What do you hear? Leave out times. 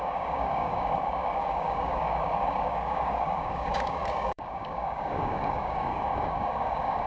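Wind rushing over the camera's microphone, with road noise from a road bike riding at speed in a bunch of cyclists.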